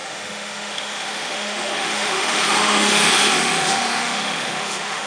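A motor vehicle passing by, its engine and tyre noise growing louder to a peak about two and a half seconds in and then fading away.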